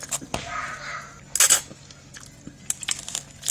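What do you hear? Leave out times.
Noodles slurped up off a fork in several noisy sucks.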